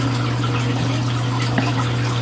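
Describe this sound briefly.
Turtle-tank aquarium filter running.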